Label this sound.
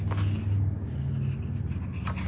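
book pages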